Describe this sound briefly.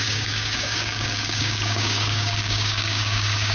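Raw chicken pieces dropping into hot oil in a large metal pot, sizzling and frying steadily. A steady low hum runs underneath.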